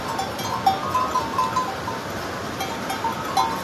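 Small bells on a herd of goats clinking irregularly as the animals walk. The short ringing notes come at a few different pitches, with a sharper strike about a second in and again near the end.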